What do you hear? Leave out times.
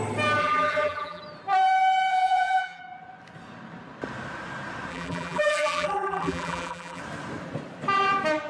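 A string of train horn blasts from different trains, about seven in all, some short toots and some longer two-tone sounds.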